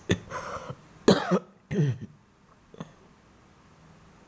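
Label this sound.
cough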